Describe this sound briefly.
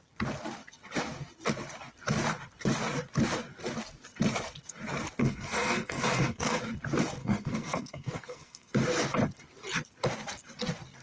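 Hands kneading raw köfte mixture of ground meat, breadcrumbs and egg in a plastic bowl: irregular wet squelching and slapping, with a few louder knocks.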